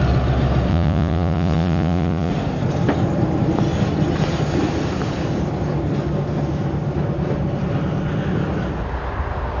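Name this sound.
diesel locomotive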